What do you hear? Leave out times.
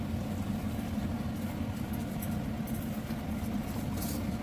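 A steady low machine hum.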